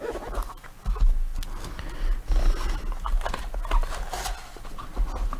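Cardboard trading-card box and plastic packaging being handled: irregular rustling with scattered light clicks as a graded card in a hard plastic slab is taken out.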